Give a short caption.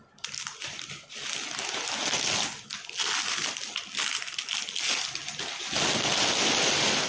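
Clear plastic wrapping on a pack of Christmas bows crinkling as it is handled.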